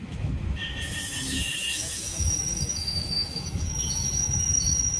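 Express train's steel wheels squealing against the rails over the low rumble of the running coaches. The squeal comes in about a second in as a hiss with several steady high-pitched whistling tones and holds on.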